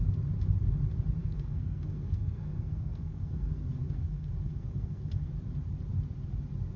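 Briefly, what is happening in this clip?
Steady low rumble of a car's engine and tyres, heard from inside the cabin while driving along a city street.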